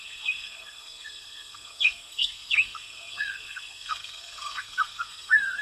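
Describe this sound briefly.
Tropical rainforest ambience: many birds chirping and whistling in short, quick calls over a steady high-pitched insect drone.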